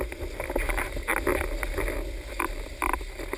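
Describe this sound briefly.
Windsurf board riding over waves: steady rushing of water and spray under the board, with frequent short slaps from the chop and wind buffeting on a rig-mounted camera's microphone.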